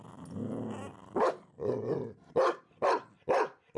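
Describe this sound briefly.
A dog play-growling in a game of hide and seek, with sharp barks.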